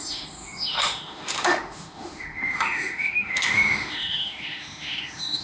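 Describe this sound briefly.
Birds chirping in short scattered notes.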